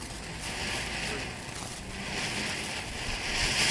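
Electrical Shock ground fountain firework spraying sparks with a steady hiss, growing louder near the end as the spray builds.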